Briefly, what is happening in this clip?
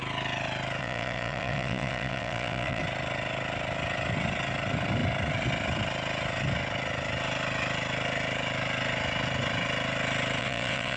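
A 10 hp power weeder's engine runs steadily while its ridger attachment pulls through the soil between okra rows.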